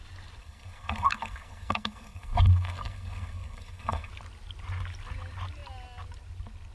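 Small sea waves lapping and splashing against a camera bobbing at the water surface, with a steady low rumble and several sharp slaps; the loudest slap comes nearly two and a half seconds in.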